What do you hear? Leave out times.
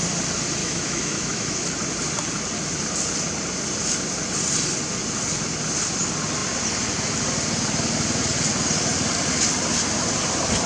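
Steady outdoor background noise, a low rumble with hiss, like distant traffic or wind.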